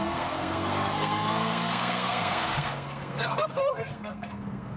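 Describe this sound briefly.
BMW E92 M3's S65 V8 through a cat-deleted, straight-piped titanium exhaust, heard from inside the cabin under a hard pull.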